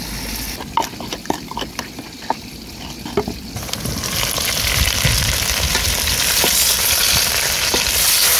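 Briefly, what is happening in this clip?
Pork and wax gourd cooking in a pot over a wood fire, a steady hiss, stirred with a wooden spoon.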